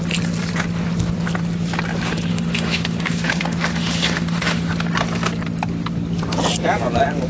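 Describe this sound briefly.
A gill net being hauled by hand into a boat: water dripping and splashing off the mesh, with many small knocks and clatters as the net comes in against the hull.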